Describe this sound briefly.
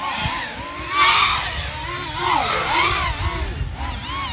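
Several FPV racing drones' electric motors whining at once, their pitch swinging rapidly up and down as the throttle changes through the course.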